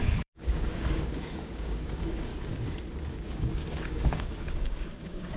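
Mountain bike being ridden on a dirt trail: a steady rumble of wind on the handlebar microphone and tyres rolling over dirt, with scattered small knocks and rattles from the bike. The sound cuts out for an instant about half a second in and carries on quieter after.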